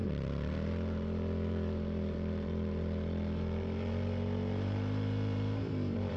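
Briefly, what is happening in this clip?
Bagger motorcycle engine held at high revs in a stationary rear-tire burnout, spinning a worn-out rear tire. The engine pitch drops and climbs back up several times, as on upshifts toward sixth gear.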